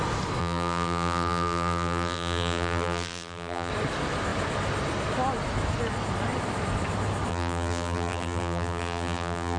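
Steady outdoor noise from a handheld camera walking outdoors: a loud rumble and hiss, heaviest in the low end, typical of wind on the microphone mixed with traffic. It dips briefly about three seconds in.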